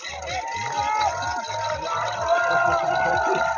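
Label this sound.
voices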